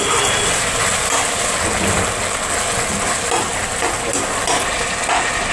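Curry masala with tomato and onion sizzling in a metal kadhai while a metal slotted spoon stirs it. The spoon knocks and scrapes against the pan about six times.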